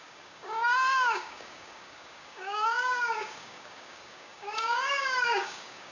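Tabby-and-white domestic cat meowing three times, about two seconds apart; each meow is just under a second long and rises then falls in pitch.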